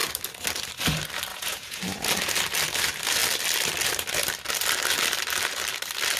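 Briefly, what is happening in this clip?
Clear plastic packaging crinkling and rustling as it is handled, a continuous run of fine crackles.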